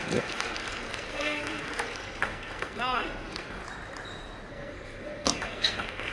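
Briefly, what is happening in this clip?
Table tennis ball struck by rackets and bouncing on the table during a rally.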